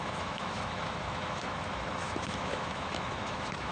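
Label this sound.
ball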